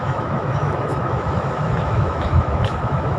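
Wind buffeting the microphone outdoors, a low uneven rumble, over a steady faint high hum, with a few light clicks.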